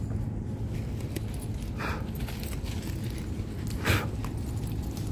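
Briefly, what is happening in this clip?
Dogs moving about in woodland undergrowth and leaf litter, quietly.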